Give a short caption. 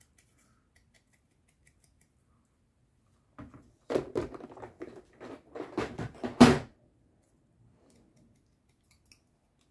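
Ink-craft supplies being handled on a work mat.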